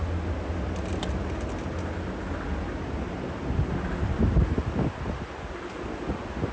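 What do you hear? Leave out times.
Running electric stand fans blowing air into the microphone.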